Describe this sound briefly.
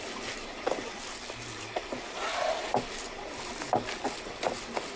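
Hands kneading minced-meat filling in a wooden bowl.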